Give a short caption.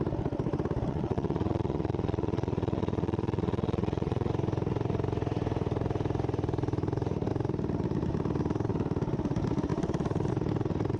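Mini bike's small engine running steadily under way, heard from on the riding bike.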